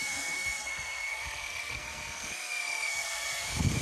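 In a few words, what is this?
electric fishing reel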